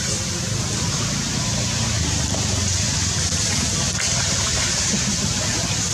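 A steady low rumble, with a single sharp click about three and a half seconds in.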